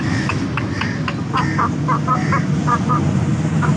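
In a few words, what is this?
chicken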